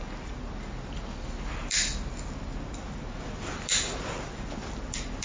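Dog nail clippers snipping through an Alaskan malamute's claws: four sharp clicks, the first about one and a half seconds in, the next two seconds later, then two close together near the end.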